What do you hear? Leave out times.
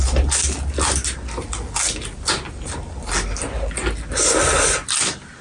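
People eating noodles from bowls with chopsticks: several noisy slurps, with chewing and small clicks between them.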